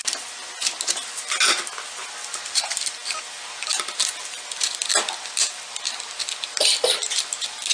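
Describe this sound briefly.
Utility knife cutting through a deer's nose cartilage close to the bone: faint, irregular clicks and scrapes of the blade on cartilage and bone.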